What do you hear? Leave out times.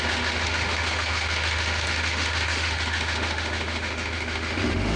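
Ford Transit mk7 2.2 TDCi four-cylinder diesel engine running with a persistent knock.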